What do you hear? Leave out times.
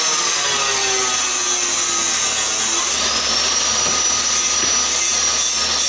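Table saw running and ripping wooden boards into strips, its whine dipping and rising in pitch as cuts go through.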